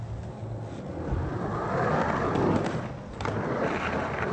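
Skateboard wheels rolling on the smooth concrete of a pool bowl. The rolling builds to its loudest about two seconds in, dips briefly, then swells again as the board passes close by.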